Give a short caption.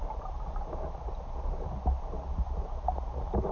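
Muffled underwater sound picked up by a submerged camera.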